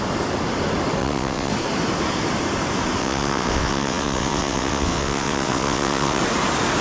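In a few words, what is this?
surf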